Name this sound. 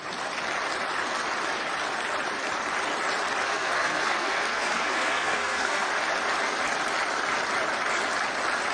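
applause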